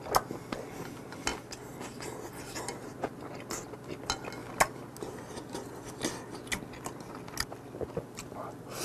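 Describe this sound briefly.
Eating at the table: chopsticks and a fork clicking and scraping against the dish while picking boiled chicken out of the soup, with chewing.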